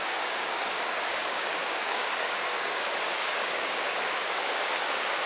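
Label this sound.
river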